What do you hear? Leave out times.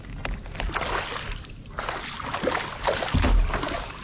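Irregular thumps and knocks against a fishing kayak's hull as gear is handled.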